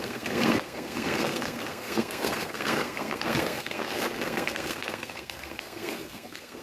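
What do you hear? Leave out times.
Dry bean plants rustling and crackling close by, in irregular bursts.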